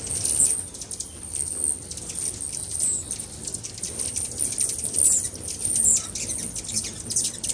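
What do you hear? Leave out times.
A crowd of hummingbirds chirping at feeders: thin, high chirps come thick and fast, with a few short falling squeals, over a steady low rumble.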